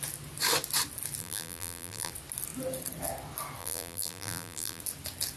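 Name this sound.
spoon stirring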